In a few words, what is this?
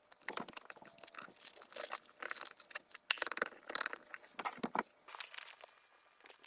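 paper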